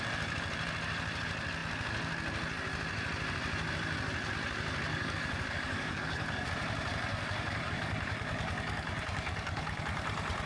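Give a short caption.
Single-cylinder Yanmar diesel engine of a Quick G1000 hand tractor running steadily under load as it pulls its implement through paddy mud.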